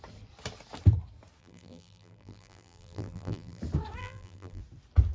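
A house cat meows once, a short wavering call about four seconds in. Two dull thumps, the loudest sounds, come about a second in and near the end.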